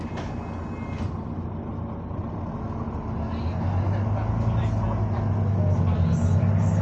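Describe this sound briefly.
Diesel bus engine idling steadily, heard from inside the passenger saloon.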